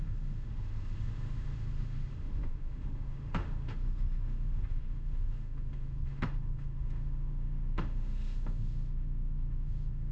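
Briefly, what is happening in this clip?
Motorhome engine heard from inside the cab while the vehicle is driven slowly.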